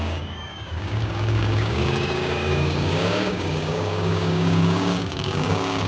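Monster truck engine running loud and revving, its low drone rising and falling in pitch as the truck drives across the dirt arena.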